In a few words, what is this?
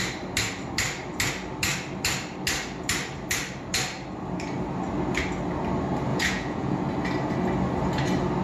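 hammer on anvil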